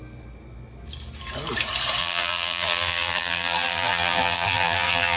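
Shrimp going into hot deep-frying oil about a second in: the oil starts to sizzle with a crackle, building up quickly over the next second and then frying steadily.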